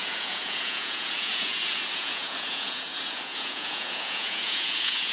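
Self-service car wash pressure-washer lance spraying a jet of water onto a car's side panels: a steady hiss.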